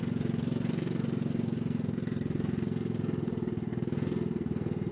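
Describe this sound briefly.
Engine of a motorized outrigger fishing boat running steadily under way.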